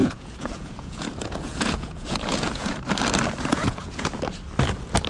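Rustling and scraping as a hand rummages in a foil-lined insulated delivery bag and handles a paper takeaway bag, with irregular clicks and a loud thump right at the start.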